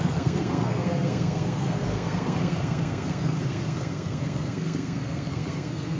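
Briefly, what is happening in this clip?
A pack of quarter midget race cars with small single-cylinder Honda engines running laps of the oval, a steady engine drone from several cars at once.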